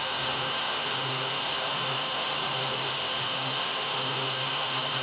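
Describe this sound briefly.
Homemade CNC router's spindle running at a steady pitch as a 3 mm spiral end mill cuts a groove in wood, 1 mm deep per pass at 200 mm per minute: a light cut that the machine handles without strain.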